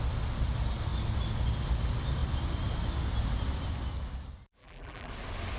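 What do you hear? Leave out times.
Water spraying and splashing onto a pond.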